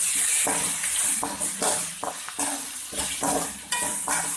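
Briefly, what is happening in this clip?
Chopped tomatoes and onions frying and sizzling in hot oil in a pan while a perforated steel spatula stirs them, knocking and scraping against the pan many times.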